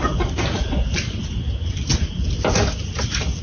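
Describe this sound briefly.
Mucking out a goat stall: a pitchfork scraping and lifting wet hay and manure into a steel wheelbarrow.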